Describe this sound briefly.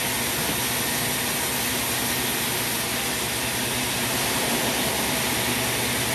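Large band sawmill running steadily: a constant, dense machine noise with an even hum underneath and no breaks.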